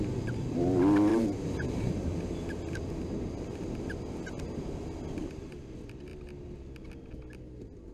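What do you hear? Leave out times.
Dirt bike engine under hard acceleration, climbing in pitch in quick rising sweeps as it revs up through the gears.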